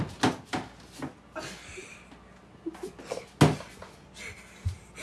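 A series of scattered knocks and bumps from things being handled in a kitchen, the loudest a little over halfway through.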